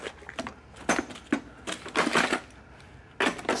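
Hand tools clattering and clinking in a metal toolbox as a gloved hand rummages through them: a series of irregular clanks and rattles, busiest near the end.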